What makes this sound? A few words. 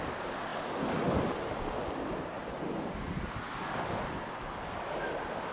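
surf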